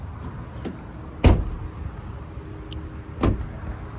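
Pickup truck doors slamming shut: two heavy thuds about two seconds apart, the first the louder, over a steady low rumble.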